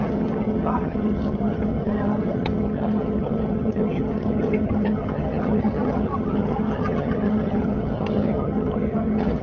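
Scattered voices of players and spectators talking at a distance over a steady low hum and rumble, with no single loud event.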